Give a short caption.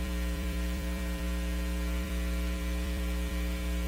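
Steady electrical mains hum on the audio feed, a low buzz with a stack of evenly spaced overtones that does not change.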